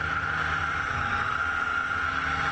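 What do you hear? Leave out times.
Small hovercraft's engine and propeller fan running under way at steady power.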